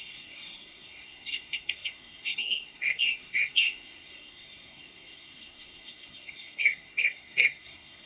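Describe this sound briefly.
Several small birds singing and calling: short chirps, whistled notes sliding up and down, and quick rattling trills, coming in scattered bouts over a faint steady hiss.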